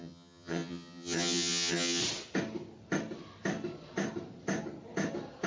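Flame-powered antique-style table fan running, its hot-air engine knocking in an even rhythm about twice a second. A rushing hiss lasts about a second, starting about a second in.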